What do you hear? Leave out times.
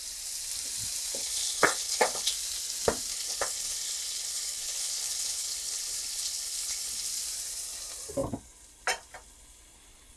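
Ground beef and onions sizzling in oil in a frying pan.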